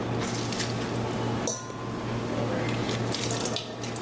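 Lemon halves squeezed by hand, the juice splashing and dripping into the Ninja Foodi's metal inner pot over a steady watery hiss, with a sharp click about one and a half seconds in and another near the end.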